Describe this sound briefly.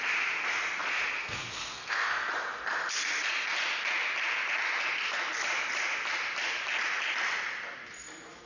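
Table tennis rallies: the ball clicking off the bats and bouncing on the table in quick strokes.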